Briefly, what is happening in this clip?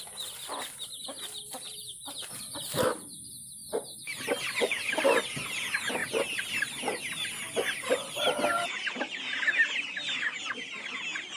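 Chickens clucking, a flock of hens with many quick high chirps overlapping in a dense chatter.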